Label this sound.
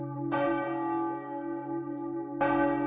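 church bell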